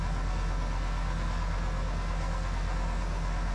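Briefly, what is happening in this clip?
Deutz DX 90 tractor's air-cooled six-cylinder diesel idling steadily.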